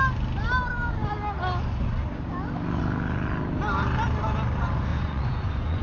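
Short bits of talking over a steady low rumble.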